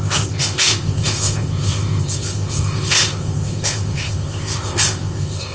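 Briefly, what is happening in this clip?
Vikings Blade double-edge safety razor scraping through stubble on the neck in a series of short, irregular rasping strokes.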